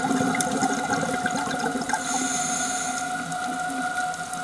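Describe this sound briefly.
Scuba diver's breathing underwater through a regulator.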